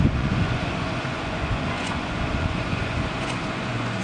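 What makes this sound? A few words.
mechanical hum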